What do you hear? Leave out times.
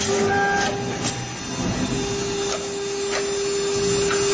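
Automatic door-handle milling, drilling and pin-punching machine running: a steady motor hum with a held tone. It is broken at irregular moments by sharp clicks and knocks as its air cylinders and punching station work, about a dozen in all.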